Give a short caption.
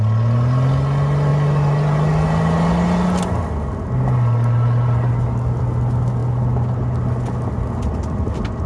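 Nissan RD28T 2.8-litre straight-six turbodiesel driving a vehicle along a gravel track.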